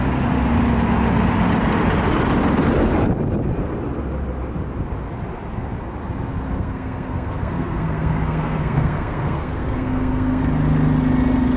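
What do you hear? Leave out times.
Street traffic with the diesel engine of a preserved London Transport AEC Regent III RT double-decker bus drawing closer. After a sudden cut, the bus's engine runs steadily while it stands at a stop.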